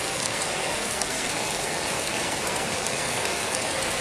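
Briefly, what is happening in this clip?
Steady rain falling on a concrete yard and on broad plant leaves: a constant even hiss, flecked with the small ticks of single drops striking.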